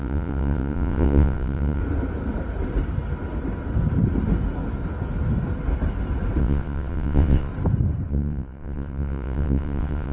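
Electric tram running along the track, heard from its open upper deck: a steady rumble of wheels on rails, easing briefly about eight and a half seconds in.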